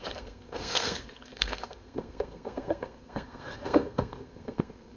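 Foil-wrapped trading card packs crinkling and rustling as they are pulled out of a cardboard hobby box, with light knocks of cardboard being handled. The rustles come in irregular bursts, loudest about a second in and again near four seconds.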